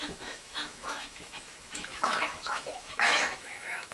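Stifled, breathy laughter and breathing close to the camera microphone, in short puffs, the loudest a little after three seconds in.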